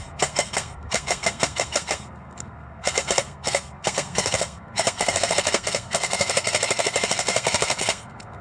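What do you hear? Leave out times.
RWA Battle Arms Development SBR electric airsoft rifle (AEG) firing: strings of quick shots.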